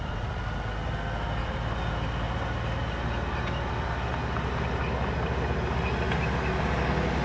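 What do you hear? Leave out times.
Diesel engines of earthmoving machinery, a mini bulldozer and dump trucks, running in a steady low drone.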